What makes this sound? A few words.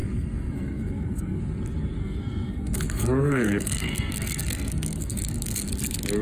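card pack wrapper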